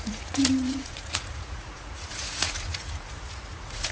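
Hands picking low forest greens such as wood sorrel, with faint scattered snaps and rustles. A couple of brief low hums from a voice come in the first second.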